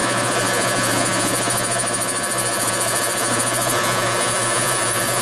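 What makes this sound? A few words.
metal lathe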